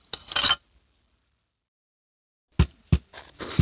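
Crispy batter-fried oyster mushrooms rustling and scraping briefly in a wire-mesh strainer, followed a couple of seconds later by a few light knocks and taps.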